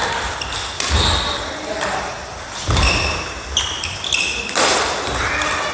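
A badminton rally on a wooden gym floor: several sharp racket strikes on the shuttlecock, heavy thuds of footfalls and lunges, and short high squeaks of court shoes.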